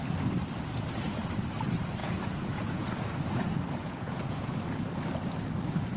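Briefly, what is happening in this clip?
Wind buffeting the microphone, with choppy sea water washing against the shoreline rocks.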